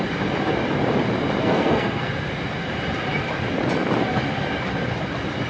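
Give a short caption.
A long rake of CET coal hopper wagons rolling past at steady speed. It makes a continuous rumble, with scattered sharp clicks and clacks from the wheels and couplings.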